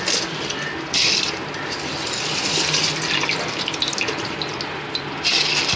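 Soaked basmati rice being dropped by the handful into a stainless-steel pot of boiling water, over the steady bubbling of the boil. There are splashes about a second in and again near the end.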